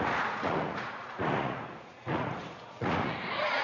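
A gymnast's feet landing on a wooden balance beam, several dull thuds spaced less than a second apart, the loudest about one and a half seconds in.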